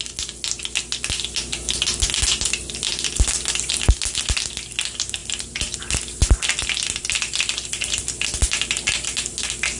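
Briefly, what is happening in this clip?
Mustard seeds crackling and popping in hot olive oil in a wok, a tempering step.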